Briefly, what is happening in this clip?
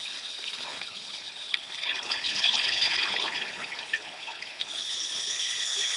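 Scuba diver breathing through a regulator underwater: surges of gurgling exhaled bubbles alternate with a steady, slightly whistling hiss from the regulator, two full breaths in all.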